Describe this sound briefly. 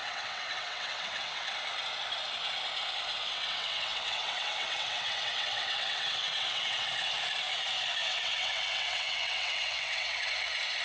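OO gauge model Class 47 diesel locomotive and its coaches running along the track towards the microphone: a steady mechanical rattle and whir of the model's wheels and drive that grows louder as it approaches.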